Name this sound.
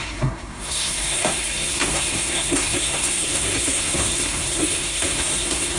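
hiss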